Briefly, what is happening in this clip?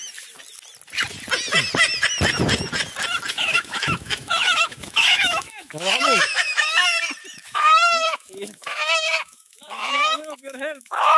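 A rooster squawking over and over in alarm as it is chased down and grabbed by hand.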